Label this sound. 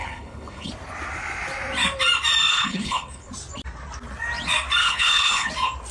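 duck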